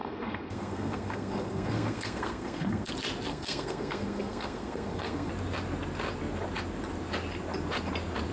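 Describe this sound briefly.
A person chewing and eating rice and omelette by hand.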